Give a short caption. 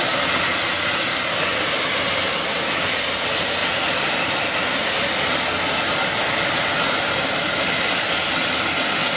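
Steam hissing steadily out of fumarole vents in a thermal crater, a loud, even, jet-like rush.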